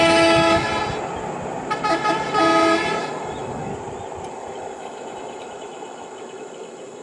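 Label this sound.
vehicle horn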